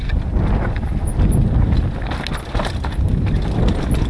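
Mountain bike rattling and clattering down a rough dirt singletrack, heard through a GoPro mounted on the rider, with heavy wind rumble on the microphone. A few sharp knocks from the bike hitting bumps come about halfway through and near the end.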